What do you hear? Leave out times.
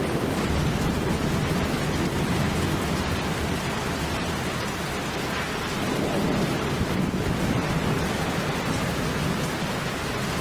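Heavy rain pouring down in a violent thunderstorm, with deep rolling thunder under the steady rush of the rain.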